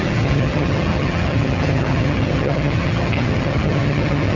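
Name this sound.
ambient hum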